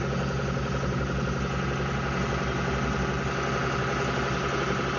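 A shrimp boat's engine running steadily: a constant low drone with an even, fast pulsing.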